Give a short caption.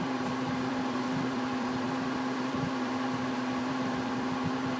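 Steady mechanical hum with one constant low tone, unchanging throughout.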